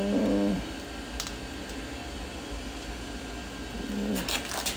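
A man's short low grunts or hums of effort, one in the first second and another briefly about four seconds in, with a few light clicks from handling the string and tape measure.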